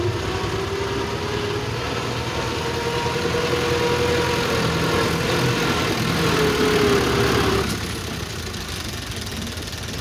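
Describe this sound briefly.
Farm tractor diesel engine running under load, its pitch rising and falling slowly as the throttle changes.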